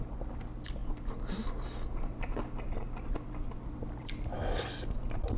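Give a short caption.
Close-miked eating sounds: chewing and biting on rice and grilled fish, with scattered sharp clicks of chopsticks against bowls and dishes.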